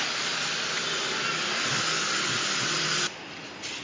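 A loud, steady hiss like rushing air that cuts off suddenly near the end, leaving quieter background with a few light clicks.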